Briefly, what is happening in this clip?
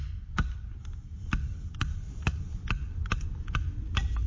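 A knife being batoned through small pieces of wood.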